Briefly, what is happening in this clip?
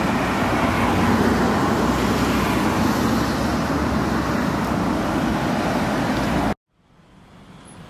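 Road traffic noise from moving cars: steady tyre and engine noise with a low hum.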